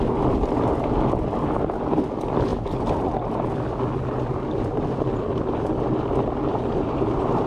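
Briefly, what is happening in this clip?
Steady wind rush on the microphone over the rolling rumble of a fat bike's tyres on the trail, with a faint steady hum running through it.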